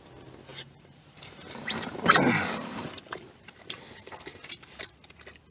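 Plastic fork scraping and clicking in a takeout food container, with scattered small clicks and rustles. About two seconds in comes a louder sound that slides down in pitch.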